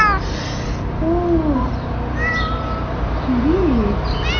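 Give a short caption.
Domestic cat meowing.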